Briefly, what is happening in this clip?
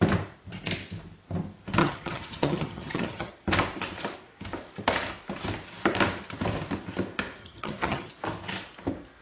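Irregular knocks, taps and wet handling noises as raw chicken pieces are lifted from a plastic tub and laid in a metal baking tray.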